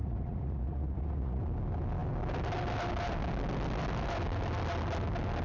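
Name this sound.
diesel locomotive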